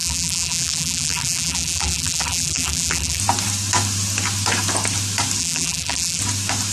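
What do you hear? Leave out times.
Chopped garlic sizzling in hot oil in a frying pan, stirred with a wooden spatula: a steady sizzle with frequent sharp clicks and scrapes as the spatula strikes the pan.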